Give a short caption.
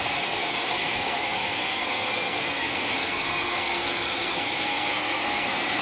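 Large band sawmill running steadily: a constant mechanical drone of the saw's drive and blade, with a steady hiss on top and no break or change in level.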